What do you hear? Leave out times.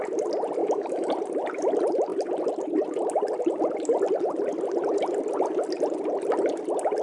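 Aquarium water bubbling steadily, a dense, even crackle of small bubbles.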